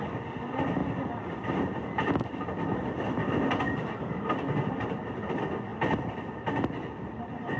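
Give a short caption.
Running noise heard inside the cabin of a JR East E233-5000 series electric train travelling at speed: a steady rumble of wheels on rail, with a steady high tone on top and scattered sharp clicks.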